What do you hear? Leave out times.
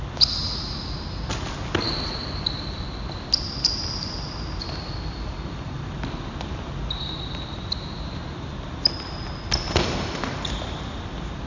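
Sneakers squeaking in short chirps on a gym court floor as two boxers shuffle and pivot while sparring, with a few sharp thumps of gloved punches landing.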